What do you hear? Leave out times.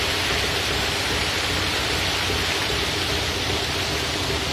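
A dense mass of small fish thrashing and splashing at the surface inside a seine net, a steady hissing patter like heavy rain, with a faint steady hum beneath.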